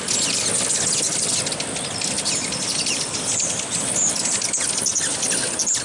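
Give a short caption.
A crowd of hummingbirds at a feeder, giving many quick, sharp high chips and chitters in irregular flurries over a steady thin high-pitched hum.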